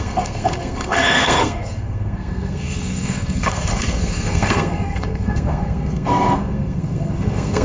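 Brother DCP-T420W inkjet printer printing its print quality check sheet, which it does automatically once initial ink charging is finished: a steady mechanical whir of the paper feed and print head with scattered clicks, and a louder noisy burst a second in.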